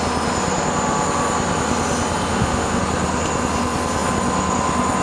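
Several Southern Pacific diesel-electric locomotives working together, their engines running with a loud, steady drone and rumble as the lead unit comes up and passes close by.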